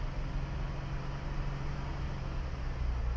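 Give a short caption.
Vehicle engine running steadily on a slow drive down a gravel mountain road, under a constant hiss of tyres on gravel and wind.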